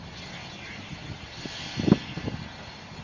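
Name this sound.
steam locomotive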